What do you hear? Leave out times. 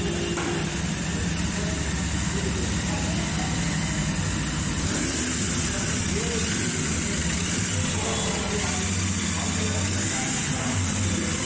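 Royal Enfield Interceptor 650's 648 cc parallel-twin engine running at idle, a steady low-pitched note, with voices in the background.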